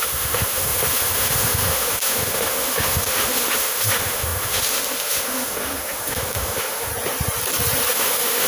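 Many honeybees flying around an exposed colony, a steady buzzing hum of the swarm.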